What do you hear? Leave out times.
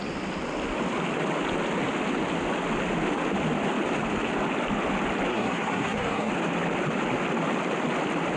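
Shallow river running over rocks in small rapids.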